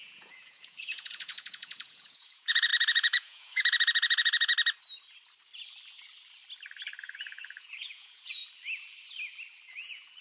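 Small songbirds chirping and calling, with a fast trill about a second in. Two loud, harsh, rapid trills come about three and four seconds in and are the loudest sounds, and a lower, softer trill follows near the end.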